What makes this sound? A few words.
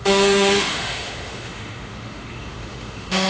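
chainsaw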